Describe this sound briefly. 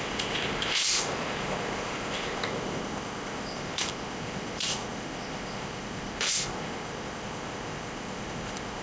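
Airsoft pistol being reassembled: the slide and frame clicking and clacking as the parts are fitted and worked, a handful of sharp clicks spread out.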